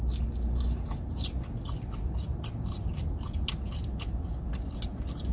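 A person chewing a mouthful of spinach and feta wrap, with many small, irregular mouth clicks.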